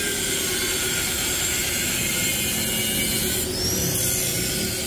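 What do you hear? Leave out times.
Angle grinder with a cutting disc cutting through a steel motorcycle exhaust muffler, its whine sagging in pitch as the disc bites into the metal and climbing back each time the load eases, several times over.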